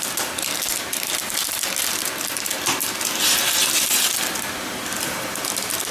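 Plastic and foil snack wrappers crinkling as hands pull them open: a dense, irregular crackle of small clicks.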